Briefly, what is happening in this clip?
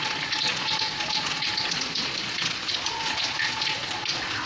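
Chicken pieces coated in kremes batter frying in hot oil in an aluminium wok, sizzling with dense, irregular crackling pops.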